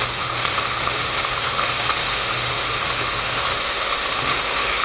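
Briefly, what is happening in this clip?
Chicken pieces frying in olive oil in a pan, a steady sizzle over a low hum.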